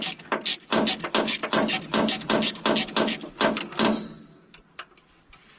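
Ratchet wrench clicking in quick even strokes, about three or four a second, while loosening the top bolt on a backhoe's starter motor. It stops about four seconds in.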